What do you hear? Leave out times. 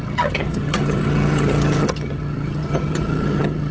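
Hydraulic rescue spreader forcing a car's rear door open against the U-bolt, over the steady engine drone of the tool's power unit.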